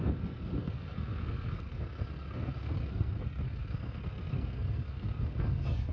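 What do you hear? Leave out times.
Heavy equipment engine running steadily.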